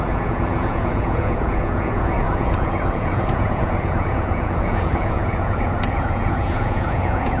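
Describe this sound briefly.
Steady din of a large outdoor crowd, many voices blended together over a low rumble.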